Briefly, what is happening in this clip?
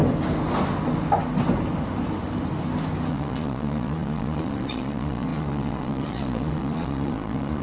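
Inside a Singapore MRT subway train as it pulls into an underground station and stops: a steady low hum and rumble of the train.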